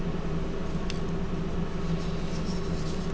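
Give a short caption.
Hands crumbling and squeezing soft reformed gym chalk, with scattered crisp cracks and crunches as pieces break. A steady low hum runs underneath and is louder than the chalk.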